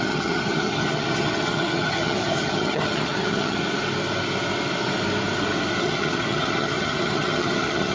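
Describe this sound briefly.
A steady hiss, with a few light clicks and taps as small parts are handled on the bench.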